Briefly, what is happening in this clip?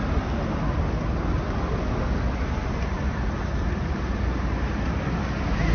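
Steady city traffic noise.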